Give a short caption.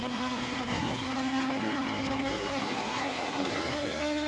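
Nissan 370Z's 3.7-litre V6 exhaust under hard acceleration in a tunnel, the engine note climbing steadily in pitch through each gear.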